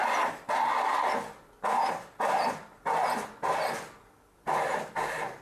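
Nuova Simonelli Appia Life espresso machine steam wand purging steam into a stainless milk pitcher in a series of short hissing bursts, roughly one every three-quarters of a second. The purge flushes out milk residue that would otherwise clog the wand.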